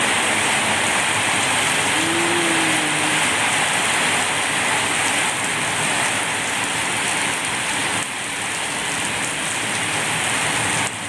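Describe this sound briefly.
Heavy tropical rain pouring down steadily on garden trees, potted plants and paving, a dense even hiss.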